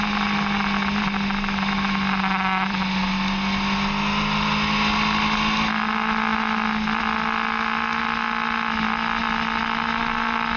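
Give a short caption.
Sport motorcycle engine running hard at track speed.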